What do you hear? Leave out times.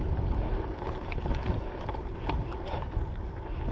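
Mountain bike on a dirt singletrack filmed from an action camera on the bike or rider: continuous rumble and rattle of tyres, frame and drivetrain over the rough trail.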